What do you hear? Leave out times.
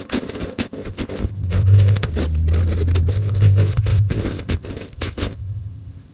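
A plastic bag rustles and crackles with cans clattering inside as it is handled: a dense run of crinkles and clicks.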